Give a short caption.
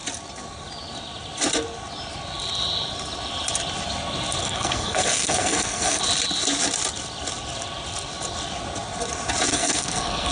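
Scattered clicks, taps and rustles of a small folding metal wood stove being handled and assembled on the ground, with faint bird chirps now and then.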